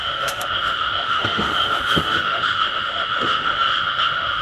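A dense, continuous chorus of many frogs calling, the breeding chorus after the season's first rain. A few single lower calls stand out over it, each dropping in pitch.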